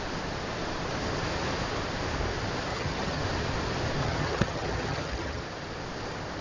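Gusty wind rushing over the microphone, mixed with the wash of surf: a steady noisy rush that swells and dips, with a single sharp tap about halfway through.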